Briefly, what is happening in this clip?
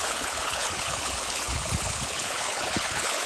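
Rushing water of the Spree river, a steady even rush.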